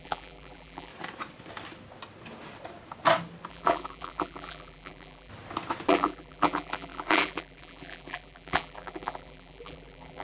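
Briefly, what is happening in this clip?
Sharp plastic clicks and knocks from an electric kettle's plastic housing and switch parts being handled and pressed into place, with light rustling between.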